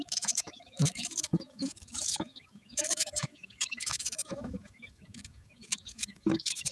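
Small knife cutting through the firm flesh of an unripe green mango, a few short, crisp scraping strokes with occasional sharp clicks.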